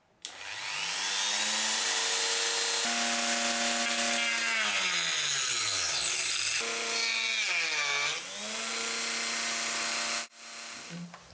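A Dremel rotary tool fitted with a small toothed circular saw blade spins up with a high whine and cuts slots into a thin wood panel. Its pitch falls away around four and a half seconds in, comes back up, and sags briefly as the blade bites into the wood, then it stops abruptly near the end.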